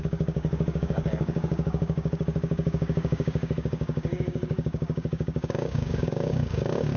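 KTM RC 200's single-cylinder four-stroke engine idling through an F2racing aftermarket racing exhaust, then, about five and a half seconds in, a run of quick throttle blips.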